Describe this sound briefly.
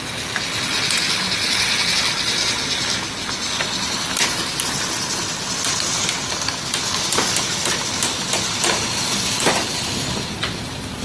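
Electric model train running on its track loop: a steady hissing whir of wheels and motor with scattered light clicks.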